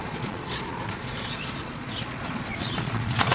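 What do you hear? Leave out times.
Quails dust-bathing in loose sandy dirt.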